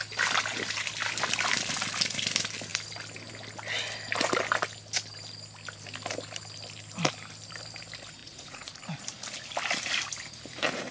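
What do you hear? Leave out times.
Shallow muddy water splashing and sloshing in irregular bursts as bare feet wade through it and hands grope in the mud for fish.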